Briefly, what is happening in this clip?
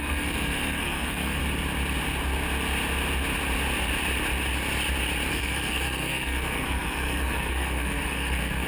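Dirt bike engine running under way, heard from on board, its note rising and falling with the throttle.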